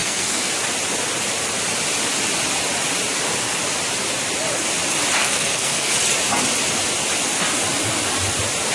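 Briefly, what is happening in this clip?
Steady rushing hiss of a waterfall.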